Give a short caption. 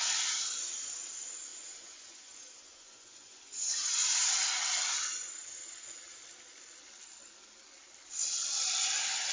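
Hot oil sizzling as batter-coated susiyam balls deep-fry in a pan.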